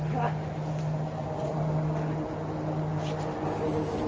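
Toy swords clacking together a few times in a mock sword fight, over a steady mechanical hum.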